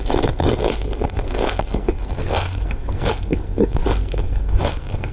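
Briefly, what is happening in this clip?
Close-miked crunching and chewing of a whole pani puri (golgappa): the crisp fried shell, filled with spiced green water, cracking in the mouth.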